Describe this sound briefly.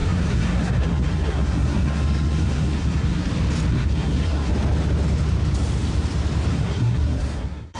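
Freight train of autorack cars rolling past close by: a heavy, steady rumble with wheel and rail noise.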